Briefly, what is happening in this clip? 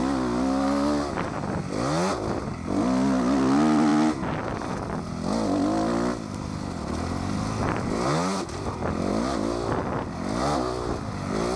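Motocross bike engine heard close up from the rider's helmet, its pitch climbing and dropping again and again as it revs up and falls off around the track. Scattered knocks and clatter over the engine.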